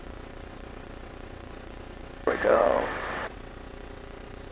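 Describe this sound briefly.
Light aircraft engine at takeoff power, a steady drone heard through the cockpit headset intercom on the takeoff roll.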